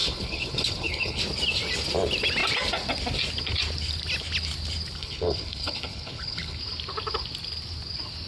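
Call ducks and ducklings calling: scattered short quacks and peeps, with one longer, evenly pitched call near the end.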